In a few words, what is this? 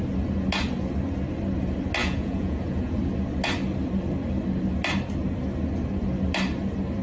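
metronome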